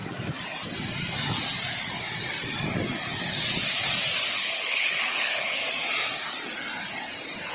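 Steady roar of a tall waterfall and the stream rushing over boulders below it. A few low rumbling bumps, like wind on the microphone, come in the first three seconds.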